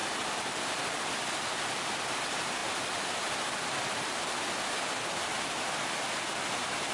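A tall waterfall plunging into its pool: a steady, even rush of falling and splashing water.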